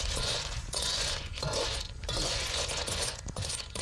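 Shells of boiled siput timba sea snails clattering and scraping against each other as they are stirred or scooped, in several bouts with short pauses between.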